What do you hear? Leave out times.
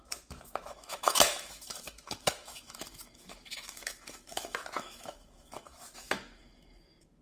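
Hands opening a toy blind box.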